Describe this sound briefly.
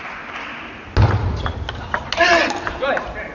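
Table tennis ball clicking sharply off bat, table and floor a few times.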